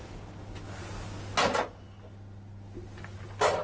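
Inside a KONE hydraulic elevator car: a steady low hum with two loud, short clunks about two seconds apart.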